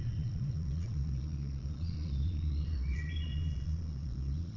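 Steady low hum of a bow-mounted electric trolling motor running, over a low rumble. A bird chirps a few times about two seconds in, against a faint steady insect drone.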